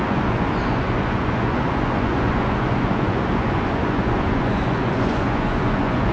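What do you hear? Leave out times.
Steady background noise, an even rushing hiss with no rhythm or pitch.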